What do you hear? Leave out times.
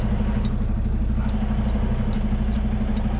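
Semi truck's diesel engine running steadily near idle, heard from inside the cab while the tractor-trailer creeps backward toward a loading dock.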